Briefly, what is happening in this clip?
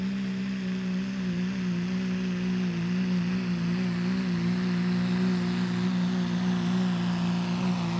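Turbocharged diesel engine of a Dodge Ram pro stock pulling truck held at high revs under full load as it drags the sled.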